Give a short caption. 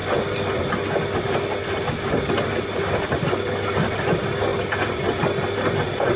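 Bosch Maxx WFO3274EX front-loading washing machine turning its drum in a 40 °C colour wash: a steady motor hum with wet laundry tumbling in irregular knocks and patters.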